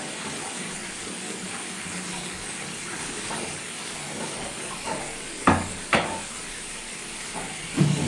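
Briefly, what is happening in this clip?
Flour-coated chicken legs deep-frying in sunflower oil over medium heat, a steady high sizzle. A few scattered sharp knocks and clatters come through it.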